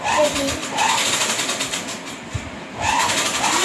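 A child's voice making brief wordless sounds, over a fast, even buzzing rattle.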